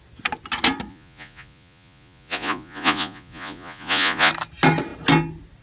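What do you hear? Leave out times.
Sharp plastic and mechanical clicks and knocks from the Technics RS-TR232 cassette deck's open tape door and compartment being handled.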